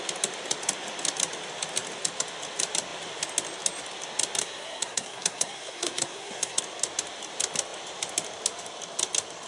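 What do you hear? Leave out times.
LGB G-scale model train rolling past: a steady running rumble with a quick, uneven run of sharp clicks as the wheels cross rail joints.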